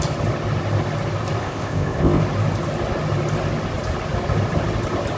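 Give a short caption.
A steady low mechanical hum fills the room, with faint scattered clicks and mouth sounds from two people eating rice and mutton with their hands.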